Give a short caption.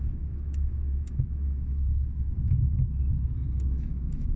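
Steady low rumble of a car driving along a city street, heard from inside the cabin: engine and tyre noise, with a few faint clicks.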